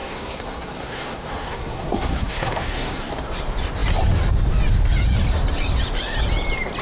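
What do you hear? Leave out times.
Handling noise of a carbon fishing pole while a hooked fish is played and landed: the pole rubbing and sliding.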